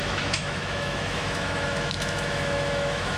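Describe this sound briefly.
Compact tractor engine running steadily under way, with a steady whine over it.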